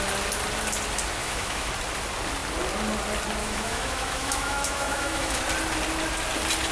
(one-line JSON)
{"title": "Jl. DR. Setiabudhi, Isola, Sukasari, Kota Bandung, Jawa Barat, Indonesia - Indonesian prayer ambience and rain", "date": "2018-11-22 13:14:00", "description": "Recorded with Roland R09 just inside patio doors: afternoon prayer chants are heard after a rain shower, rain resumes, there is some thunder, the prayer chants resume in the rain, and some ambience of the city can be heard.", "latitude": "-6.85", "longitude": "107.59", "altitude": "965", "timezone": "Asia/Jakarta"}